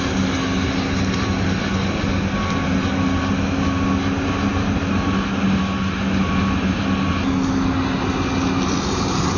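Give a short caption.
New Holland CX6090 combine harvester running steadily while harvesting grain maize: a steady engine drone mixed with the noise of the threshing machinery and header.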